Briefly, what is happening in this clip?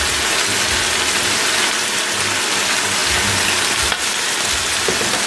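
Chicken livers and shallots sizzling steadily in butter in a frying pan.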